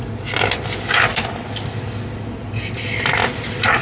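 Paper pages of a printed instruction manual being handled and turned, a few short rustles.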